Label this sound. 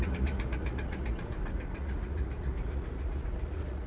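diesel locomotive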